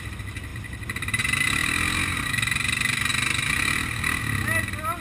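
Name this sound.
ATV engine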